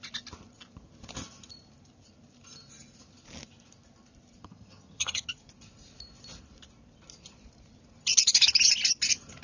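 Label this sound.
budgerigar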